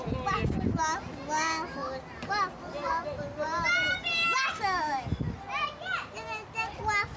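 A young child's high-pitched voice chattering in short unclear bursts, with one longer drawn-out call about three and a half seconds in.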